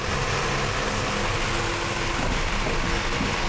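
Steady background hum and hiss, with a louder swell just after the start that fades within about half a second.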